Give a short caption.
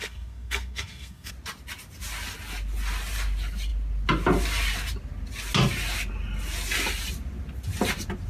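A 4-inch paintbrush, used as a wallpapering brush, sweeping textured paintable wallpaper flat against a wall: quick, repeated rubbing strokes of the bristles over the paper.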